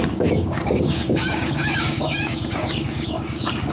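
Animal calls: a few loud, sudden calls in the first half second, then a string of faint, short chirping calls.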